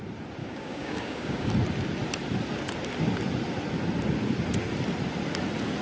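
Wind buffeting the microphone in gusts, with ocean surf washing behind.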